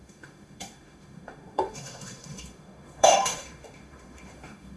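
Ladle stirring thin rava dosa batter in a stainless steel pot: faint stirring and scraping, with a couple of knocks of the ladle against the pot, the loudest about three seconds in.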